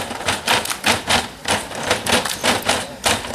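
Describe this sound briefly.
Rhythmic tabletop percussion: many performers striking the tables at once, a fast run of sharp knocks and slaps.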